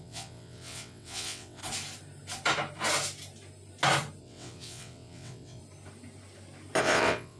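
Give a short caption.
A metal slice scraping and clinking against a foil-lined baking tray as oven chips are turned over, in a run of short scrapes and clicks.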